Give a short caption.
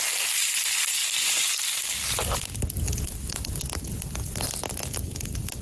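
Fire crackling and hissing.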